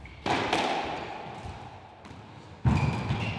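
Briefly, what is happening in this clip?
Squash rally.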